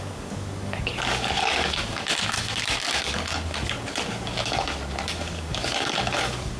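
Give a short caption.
Clicking, rattling and rustling of small makeup items and packaging being handled close to the microphone, coming in several bursts of quick clicks with short pauses between.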